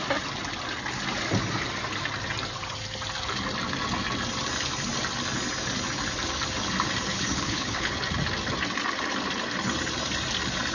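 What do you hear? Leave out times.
Water from a hose pouring steadily into a metal tub of water, with a lion splashing as it moves in the tub.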